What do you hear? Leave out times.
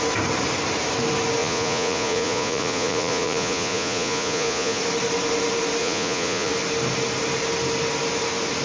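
Cable factory machinery running.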